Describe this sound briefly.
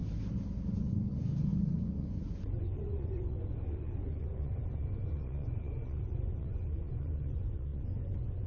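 Steady low rumble of a car heard from inside the cabin.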